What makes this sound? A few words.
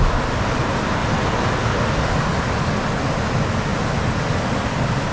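rushing noise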